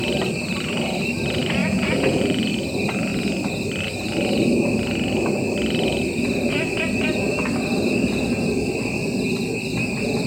江山樂活, 埔里鎮桃米里 - frog and Aircraft
All kinds of frog sounds, Aircraft flying through
Zoom H2n MS+XY
Puli Township, 華龍巷164號, 19 April